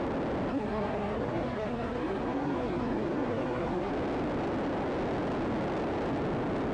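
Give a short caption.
Loud, steady rush of airflow buffeting the onboard camera's microphone as the SkyCruise 2400 RC glider flies fast and low.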